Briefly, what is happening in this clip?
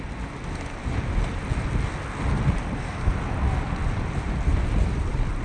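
Wind rumbling on the microphone of a camera riding on a moving bicycle, a steady low buffeting mixed with tyre noise.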